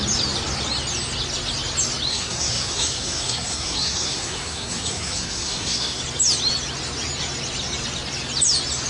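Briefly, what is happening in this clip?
Caged white-eye (pleci) calling.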